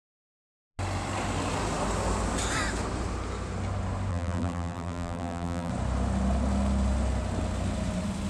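3000cc V6 trike engine running as the trike rides up the street toward the listener, a steady low hum that grows louder from about halfway through. A brief high chirp comes about two and a half seconds in.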